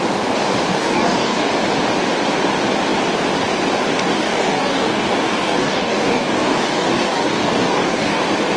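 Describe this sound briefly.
Whitewater rapids of the Teno River rushing in a steady, unbroken wash of water.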